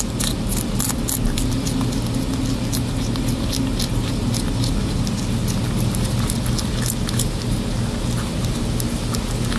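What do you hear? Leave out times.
English Lop rabbit chewing and crunching crisp lettuce with quick, sharp clicks.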